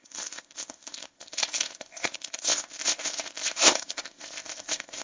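Foil trading-card pack wrapper crinkling and tearing in the hands, a dense run of irregular crackles as a pack is opened.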